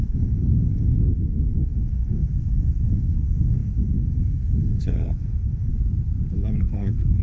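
Wind buffeting the camera microphone, a steady low rumble throughout. Brief snatches of a voice come through about five seconds in and again near the end.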